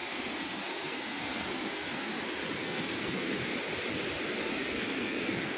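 Waterfall water rushing, a steady, unbroken noise of falling and flowing water.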